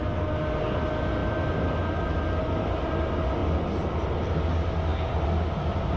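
Light-rail passenger train running: a steady low rumble with a thin whine that rises slightly in pitch.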